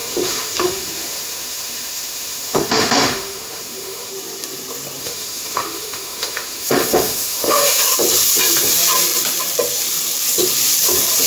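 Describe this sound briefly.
Onions and spices frying with a sizzle in a nonstick pot, stirred with a wooden spoon that scrapes and clicks against the pan.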